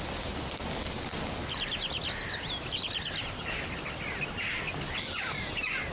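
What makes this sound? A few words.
bird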